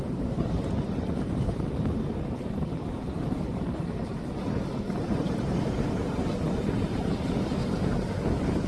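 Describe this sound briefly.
Jet skis running across open water, with a steady wind rumble on the microphone and breaking surf mixed in.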